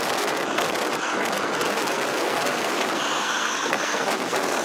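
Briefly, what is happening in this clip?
Auto-rickshaw under way, heard from inside its open-sided cabin: the engine running steadily, mixed with wind and road noise, loud and unbroken.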